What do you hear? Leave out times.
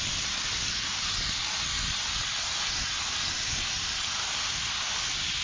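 Abrasive blast nozzle hissing steadily as compressed air and grit blast rust and paint off a dump truck's steel tipper body, taking it back to bare steel, with an uneven low rumble underneath.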